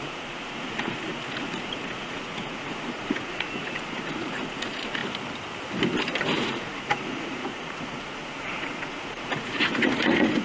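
Wheels of a Tramper battery-powered off-road mobility scooter crunching and crackling over loose stones and rock slabs, over a steady background hiss. The crunching grows louder about five and a half seconds in and again near the end as the scooter draws close.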